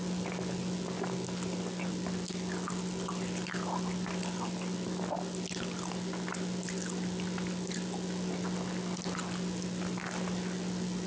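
Close-miked chewing of whole wheat toast with peanut butter, with irregular wet mouth clicks and small crunches, and a fresh bite near the end. A steady low hum runs underneath.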